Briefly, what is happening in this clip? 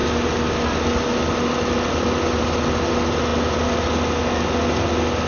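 Diesel engine of an Ajax Fiori Argo 2500 self-loading concrete mixer running steadily while the drum discharges concrete down the chute.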